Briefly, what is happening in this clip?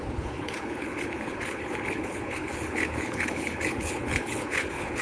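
Scissors cutting through folded newspaper.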